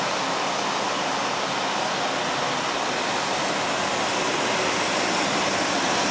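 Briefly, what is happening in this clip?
ED4M electric multiple unit rolling past along the platform: a steady rushing noise from the moving cars.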